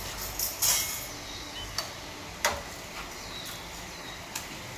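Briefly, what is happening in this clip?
Steel ladle, metal cup and bowls clinking and knocking against stainless-steel pots and trays as braised sauce is ladled out.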